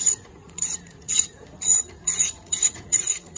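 Hand socket ratchet clicking in short bursts, about two a second, as it is swung back and forth to undo the motorcycle's clutch-lever clamp bolt.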